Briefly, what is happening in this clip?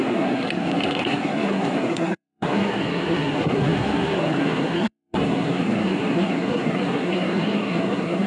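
Steady background noise with a low hum, broken by four abrupt cuts where short clips are joined.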